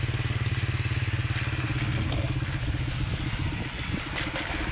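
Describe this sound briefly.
Small underbone motorcycle engine running at low speed close by, a steady even putter.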